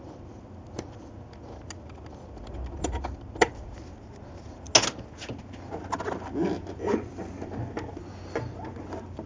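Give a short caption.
Fuel tank of a Triumph Street Scrambler being pulled back and shifted by hand: scattered clicks, knocks and rubbing.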